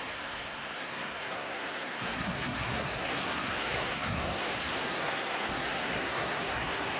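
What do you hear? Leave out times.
Heavy rain and gusting wind of a thunderstorm, a loud, steady rush of noise.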